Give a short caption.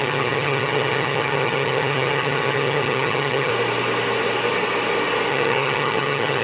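Galaxy CB radio receiver hissing with open-channel static and a steady low hum, with no station coming through.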